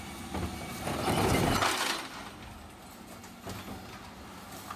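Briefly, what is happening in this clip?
A Dennis Elite 6 refuse truck's engine runs steadily while its rear bin lifters cycle. Several loud crashes and clatters are heard.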